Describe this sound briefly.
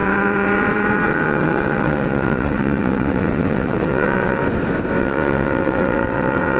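Kawasaki Z1000's inline-four engine running at speed under the rider.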